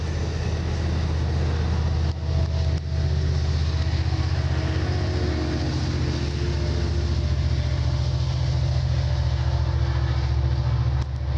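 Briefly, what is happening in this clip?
A motor vehicle's engine droning steadily close by: a loud, low rumble with a wide noise over it that does not let up.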